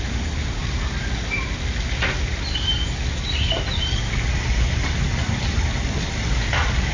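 Backyard ambience: a steady low rumble with a few short, high bird chirps about one and a half to three and a half seconds in, and two brief rasping sounds, one just before the chirps and one near the end.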